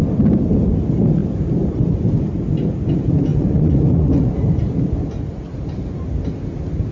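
Long rolling rumble of thunder, loudest at first and dying away over the last few seconds, with light rain in the background.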